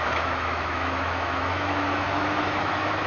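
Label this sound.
truck engine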